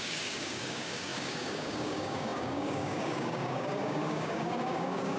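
Class 81 metro train pulling out of the station: a hiss at the start, then the whine of its traction motors climbing steadily in pitch as the train gathers speed.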